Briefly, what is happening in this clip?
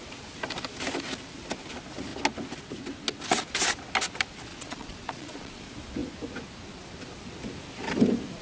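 Handling noise from a clear plastic jar and its plastic screw lid: irregular light clicks, taps and rustles.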